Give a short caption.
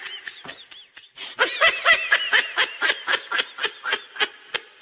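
High-pitched rapid laughter, a giggling laugh track in several long bursts, with a short low thump just before the first burst.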